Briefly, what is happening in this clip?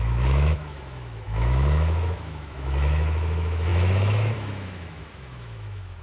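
An engine revving up and down, its pitch rising and falling with each rev.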